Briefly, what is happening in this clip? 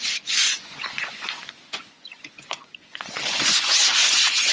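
Rubbing and rustling strokes.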